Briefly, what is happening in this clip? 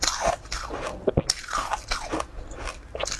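A person biting into and chewing green porous blocks of food, close to the microphone: a dense, unbroken run of sharp crunching clicks.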